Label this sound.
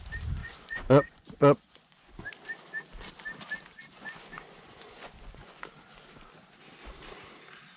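animal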